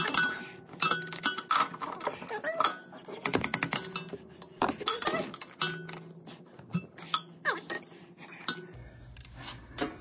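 Irregular run of sharp metallic clicks and clinks from pliers and a spring hose clamp being handled on the tractor's hydraulic hose fittings.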